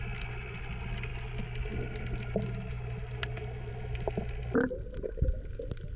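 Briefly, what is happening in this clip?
Underwater sound picked up by a camera on a reef dive.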